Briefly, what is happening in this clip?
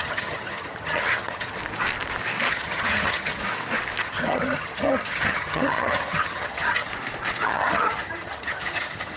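Several dogs play-fighting.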